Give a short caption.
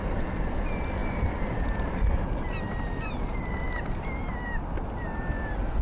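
Wind rumbling on the microphone of a moving e-bike.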